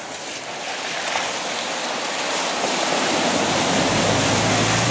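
Water splashing and surging as a Mitsubishi L200 pickup wades through a flooded ford, growing steadily louder. The truck's engine note comes in under the splashing about four seconds in.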